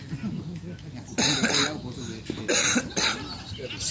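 A person close to the microphone coughing three times, the last two coughs in quick succession, over faint distant voices.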